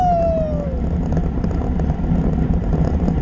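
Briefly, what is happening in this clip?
Wind rushing over the microphone and road-bike tyres running on asphalt, a steady loud rush while riding at speed.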